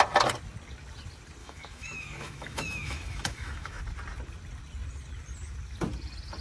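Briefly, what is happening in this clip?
Handling noises while topping off a brake master cylinder with DOT-3 brake fluid: a few scattered knocks and clicks from the bottle and reservoir.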